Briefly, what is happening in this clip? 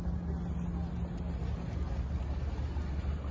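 The Toremar ferry Liburna's diesel engines run with a steady low drone as the ship moves slowly alongside close by, over the wash of water churning along its hull.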